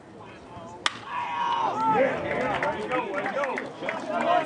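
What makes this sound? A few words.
baseball bat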